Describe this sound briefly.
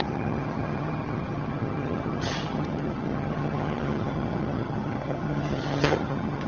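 TriMet MAX light-rail train approaching and pulling into a station platform over a steady running noise.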